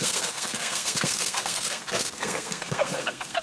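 Golden retriever puppy scuffling after a ball in snow and dry fallen leaves: a faint, irregular run of soft crunches, rustles and light knocks from its paws and the ball.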